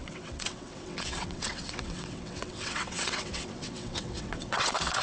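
Trading cards being handled with soft rustles and clicks, then a foil booster-pack wrapper crinkling loudly near the end as the pack is opened.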